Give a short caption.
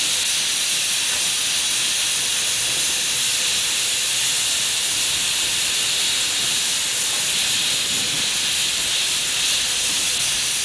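Steady loud hissing rush of a moving steam locomotive, a Bulleid West Country class Pacific, running alongside another train, with no separate exhaust beats standing out.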